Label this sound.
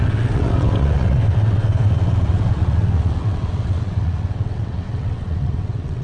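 engine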